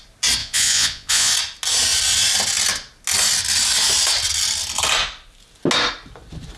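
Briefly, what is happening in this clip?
Pieces of stained glass clinking and knocking as they are picked up and set down on a work table.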